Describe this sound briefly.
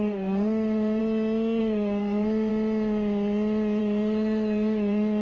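Go-Ped scooter's small two-stroke engine running at steady high revs while riding.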